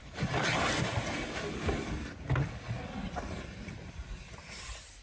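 African elephant digging and kicking at wet mud in a wallow with her foot and trunk, making wet sloshing and slapping noises, with one loud wet thud a little before the middle.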